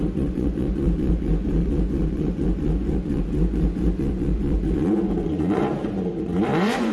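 An engine running steadily. In the last two seconds its pitch rises and falls back, with a short hiss near the end.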